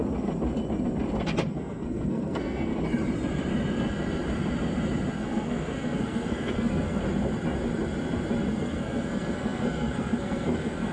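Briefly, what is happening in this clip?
Talyllyn Railway steam locomotive 'Tom Rolt' and its narrow-gauge train running along the line: a steady rumble of wheels on rail.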